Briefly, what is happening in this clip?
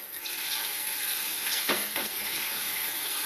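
Kitchen tap running into a metal sink while dishes are washed by hand: a short run of water.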